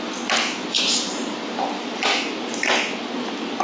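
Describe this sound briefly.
Computer mouse clicking: about six short, sharp clicks at uneven intervals over a faint steady hiss.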